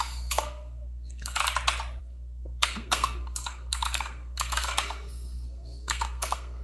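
Computer keyboard being typed on in short bursts of keystrokes with pauses between, over a faint steady low hum.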